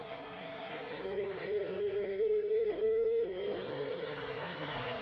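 Airbus A330-300 jet engines, Rolls-Royce Trent 700 turbofans, running as the airliner rolls onto the runway: a steady jet noise that grows louder about one and a half seconds in, with a strong whine slowly rising in pitch, and a second, higher whine taking over near the end.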